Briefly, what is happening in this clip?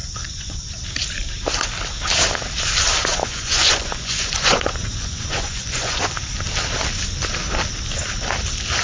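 Outdoor yard ambience: dogs' footsteps and rustling in grass, with scattered clicks and brushing sounds close to the microphone over a steady low rumble and a faint steady high hiss.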